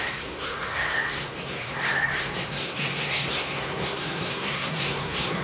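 A hand rubbing cream into the bare skin of the forearm: soft, quick swishing strokes repeated a few times a second.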